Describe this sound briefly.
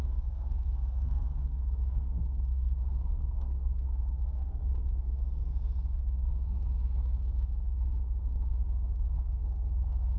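1973 AMC Gremlin X's engine and exhaust running with a low, steady rumble as the car drives slowly, heard from inside the cabin.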